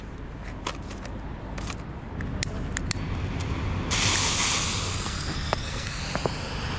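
Fuse of an Argento Red Thunder firework battery catching about four seconds in and hissing as it burns: loud at first, then settling into a steady fainter hiss. A few sharp clicks come before it, over a low rumble of road traffic.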